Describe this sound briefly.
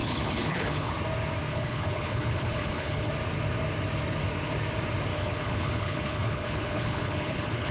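Connecting-rod honing machine running.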